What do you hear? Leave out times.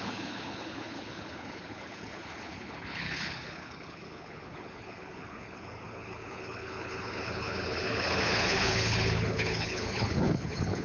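Airbus A350-900 jet airliner on landing approach, its Rolls-Royce Trent XWB turbofans swelling to a loud roar as it passes low overhead, with the whine falling in pitch as it goes by. The roar eases.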